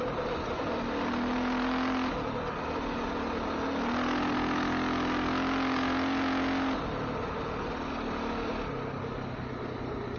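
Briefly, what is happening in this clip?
Off-road vehicle's engine running hard.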